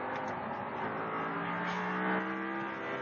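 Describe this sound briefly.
Audi R8's V10 engine heard from inside the cabin at track speed, its pitch repeatedly climbing and dropping as it revs up and eases off through the corners.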